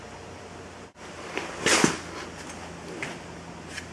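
Battery charger charging a 12-volt lead-acid battery bank, giving a low steady hum, with a short rustle of handling noise about two seconds in.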